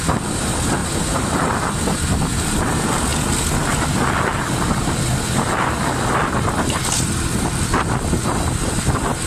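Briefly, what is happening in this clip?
Honda Splendor NXG 100 cc motorcycle running steadily at road speed, its single-cylinder four-stroke engine droning under steady wind rushing over the microphone.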